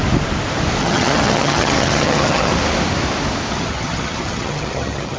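Steady rushing noise of waves and wind at the shore, growing gradually quieter.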